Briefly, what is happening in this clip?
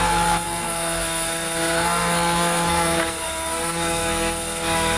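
Large band sawmill running continuously, a steady mechanical hum with a high hiss.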